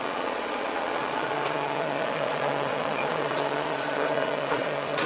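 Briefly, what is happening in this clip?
Kubota 75 hp tractor's diesel engine running steadily under load, heard from inside the cab while it drives a rotary tiller through overgrown weeds. A few sharp clicks sound over the engine.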